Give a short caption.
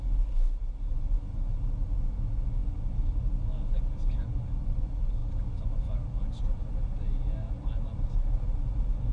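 Car driving on a country road, with a steady low rumble of tyre and road noise and wind.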